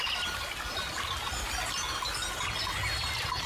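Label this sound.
cow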